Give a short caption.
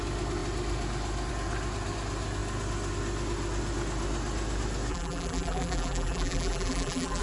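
Bulk feed tanker truck's engine running steadily with an even mechanical hum.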